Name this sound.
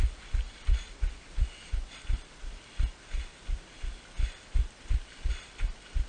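footsteps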